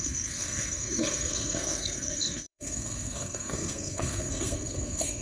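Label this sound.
insect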